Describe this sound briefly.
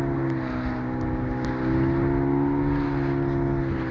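Small boat's outboard motor running steadily at speed.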